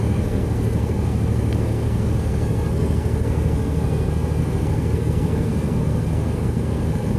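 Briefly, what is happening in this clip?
Detroit Diesel Series 60 engine of a 1999 Peterbilt 379 with straight pipes, running steadily and working hard under load up a long grade, heard from inside the cab.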